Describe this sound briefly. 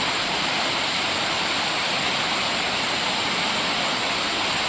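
A small river waterfall pouring steadily, a constant even rush of falling water.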